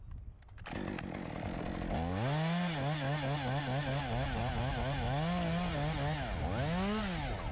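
Stihl two-stroke chainsaw revving up to full throttle about one and a half seconds in and held there, its pitch wavering and sagging. Near the end it dips, revs once more and drops off.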